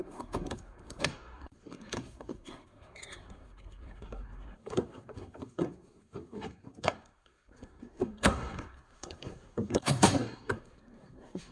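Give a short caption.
Hard plastic interior trim of a Volkswagen Caravelle being pried and unclipped, with scattered sharp clicks and scrapes of the trim tool, clips and connectors.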